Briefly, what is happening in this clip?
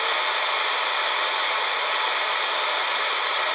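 Steady whirring hiss of a hobby spray booth's exhaust fan while a model car body is airbrushed.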